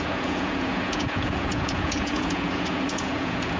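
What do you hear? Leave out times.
A thin pick scraping and clicking against the dirt-clogged brass mesh inlet filter inside a dishwasher's metal hose fitting. It gives a scatter of sharp little ticks over a steady low hum.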